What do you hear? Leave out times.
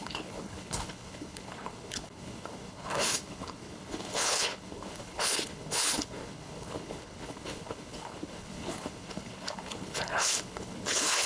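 Close-miked eating sounds.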